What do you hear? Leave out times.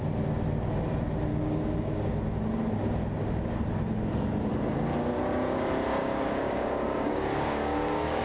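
Short-track race truck's engine heard from inside the cab at full racing load.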